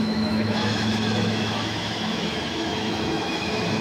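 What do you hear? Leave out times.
Pipe-production line machinery running steadily: a constant low hum under a loud hissing clatter.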